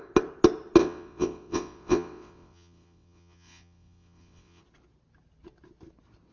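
Hammer striking a brass drift held on a connecting-rod cap to knock the cap loose: about seven sharp, ringing metal strikes, roughly three a second, stopping a little over two seconds in. Faint small handling clicks follow.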